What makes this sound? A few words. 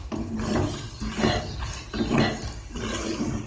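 stirring spatula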